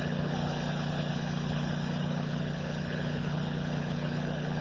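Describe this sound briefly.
Scag Tiger Cat II zero-turn mower's engine running steadily.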